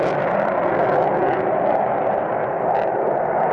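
Jet engine noise from a JASDF F-15 Eagle fighter flying past in a banking turn: a loud, steady rushing roar that holds even throughout.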